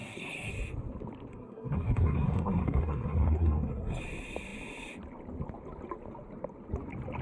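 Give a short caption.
Scuba diver breathing through a regulator underwater.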